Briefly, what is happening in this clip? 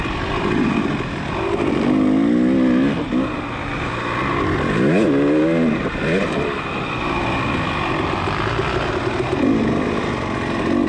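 Off-road motorcycle engine racing over rough ground, its pitch climbing and dropping again and again as the throttle opens and closes and the gears change.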